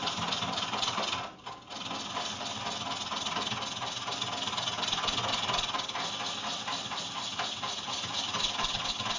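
Hollowing tool cutting the inside of a big leaf maple cone spinning on a large wood lathe: a steady, loud cutting noise of steel shearing wood. The noise breaks off briefly about one and a half seconds in, then picks up again.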